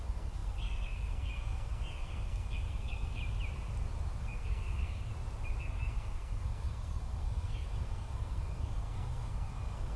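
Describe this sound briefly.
Songbirds singing short phrases of quick repeated high notes, several times over, above a steady low rumble of distant motorway traffic.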